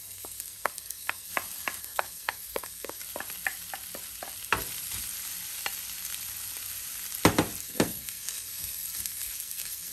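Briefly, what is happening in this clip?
Bamboo shoots and scrambled egg sizzling in a nonstick frying pan while a wooden spatula stirs and scrapes them.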